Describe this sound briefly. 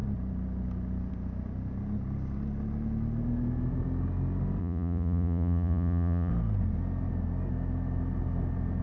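Motorcycle engine under way.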